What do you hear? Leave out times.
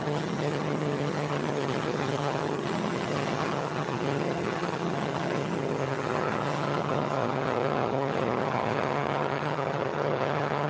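A pack of semi-late model dirt-track race cars running hard around the oval, their V8 engines making a loud, continuous mix of engine noise.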